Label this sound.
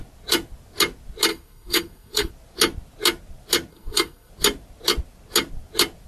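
ticking device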